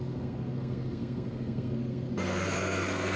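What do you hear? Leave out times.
K-21 infantry fighting vehicle's diesel engine running steadily while the vehicle swims, with the rush of water churned up by its tracks.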